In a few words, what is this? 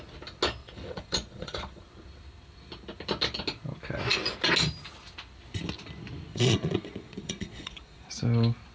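lock parts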